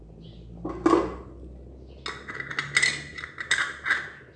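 Metal screw-on lids being twisted shut on glass preserve jars, clinking and scraping metal on glass: one knock about a second in, then a run of clicks and scrapes over the next two seconds.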